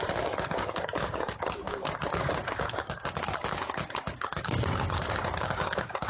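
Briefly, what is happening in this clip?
Batteria alla bolognese: a long ground-level chain of firecrackers going off in rapid, unbroken succession, like machine-gun fire. Heavier low booms come in among the cracks several times.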